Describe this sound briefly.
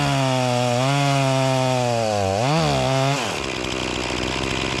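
Echo CS-490 two-stroke chainsaw cutting a felling notch into a tree trunk.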